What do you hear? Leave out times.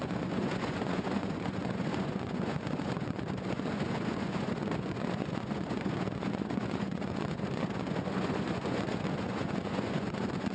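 Racing powerboat's engine running at speed, heard from on board over the rush of wind and water.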